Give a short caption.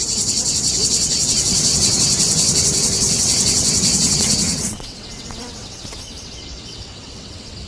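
Cicadas buzzing.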